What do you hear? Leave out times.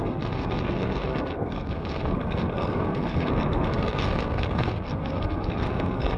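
Wind buffeting the microphone while riding a bicycle: steady, dense rumbling noise.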